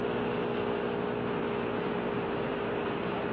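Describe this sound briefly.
An engine running at a steady drone, holding one pitch with no revving or change throughout.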